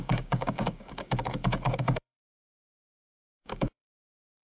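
Keyboard typing: a fast run of keystroke clicks for about two seconds, then a short burst of a few more keystrokes near the end.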